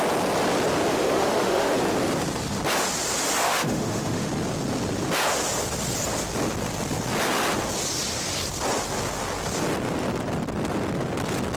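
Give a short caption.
Freefall wind rushing loudly over a skydiver's helmet-camera microphone.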